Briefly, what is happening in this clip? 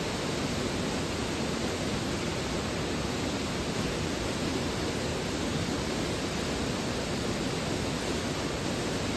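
Snowmelt-fed mountain waterfall pouring steadily onto rocks: a constant, even rush of falling water.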